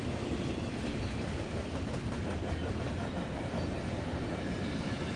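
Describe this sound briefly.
A train rolling past close by: a steady rumble of wheels on rail with a clickety-clack over the rail joints, and a faint wheel squeal sliding in pitch now and then.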